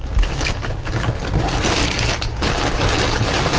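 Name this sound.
plastic bag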